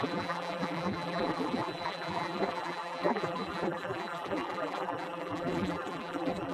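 Twin-engine widebody jet airliner coming in to land, a steady jet engine noise with a thin high whine running over it, buffeted by irregular gusts of wind on the microphone.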